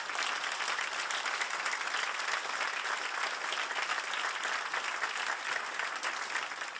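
Audience applauding: dense, steady clapping that stops abruptly shortly before the end.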